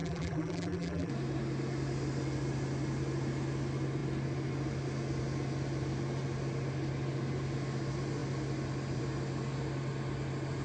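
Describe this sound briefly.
Steady hum of a running electric blower, a constant low drone over an even rush of air that does not change.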